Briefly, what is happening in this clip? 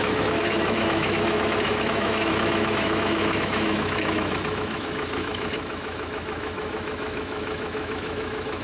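MTZ-82 tractor's four-cylinder diesel engine running as the tractor drives away over a pile of dry bean plants, growing fainter.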